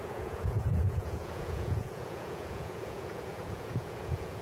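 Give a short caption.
Wind buffeting a compact camera's built-in microphone in irregular low gusts.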